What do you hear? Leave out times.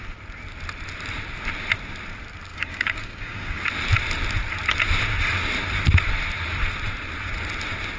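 Skis hissing through deep powder snow, a rush that swells and fades with each turn, dotted with sharp clicks.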